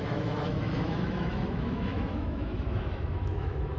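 Airplane flying over: a steady, loud rumble of aircraft engine noise, heaviest in the low end.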